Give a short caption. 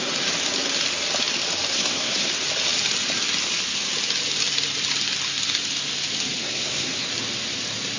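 N scale model trains running on the layout: a steady hissing whir of small motors and wheels on the track.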